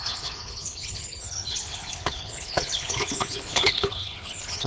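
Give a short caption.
Small birds chirping over and over, with a few sharp clicks scattered through.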